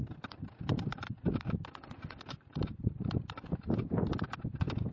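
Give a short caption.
A wooden knife handle clamped in a steel vise is shaped with a hand file: rapid, uneven rasping strokes of steel on wood.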